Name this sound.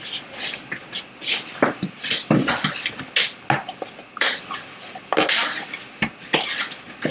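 knocking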